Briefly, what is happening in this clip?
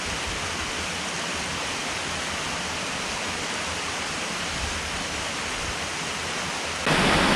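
Small creek running over rocks, a steady rush of water.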